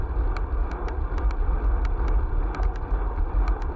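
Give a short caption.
Wind buffeting the microphone of a camera riding on a moving vehicle, over a steady rumble of tyres on asphalt, with small rattling clicks scattered throughout.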